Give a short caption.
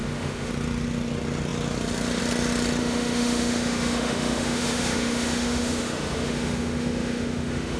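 Dodge Challenger SRT Hellcat's supercharged 6.2-litre Hemi V8 idling steadily at the starting line.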